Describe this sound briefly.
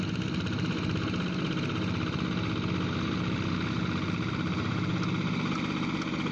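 Two walking hand tractors' single-cylinder diesel engines running under load while working a flooded rice paddy. Their pitches drift up and down against each other.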